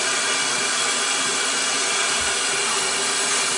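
Steady whirring of a small motor-driven pump circulating water in a bathtub, with the water churning.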